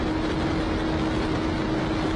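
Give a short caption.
Motorcycle engine held at high revs in top gear under full throttle, its steady drone creeping slowly up in pitch as the bike gains speed, with heavy wind rush over it.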